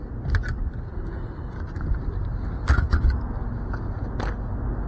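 A few sharp knocks and clicks of handling over a faint steady hiss. The loudest knock comes about three seconds in, with a smaller one just after it.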